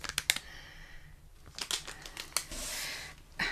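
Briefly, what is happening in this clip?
Plastic candy wrapper crinkling and crackling as it is handled and torn open around a peanut patty.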